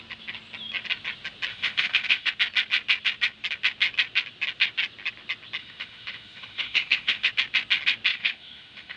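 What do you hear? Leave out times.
Great blue heron nestlings begging at a feeding.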